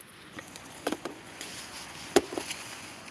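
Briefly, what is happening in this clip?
Hand-picked silver vine fruits dropping into a wicker basket: a few separate sharp knocks and clicks.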